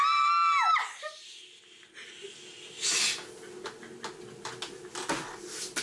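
A woman's high-pitched squealing laugh, held for about a second, then quieter breathy laughter and a short breathy rush of air, with small clicks and rustles over a faint steady hum.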